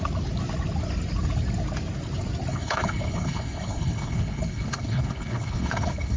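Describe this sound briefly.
Shallow stream trickling over rocks.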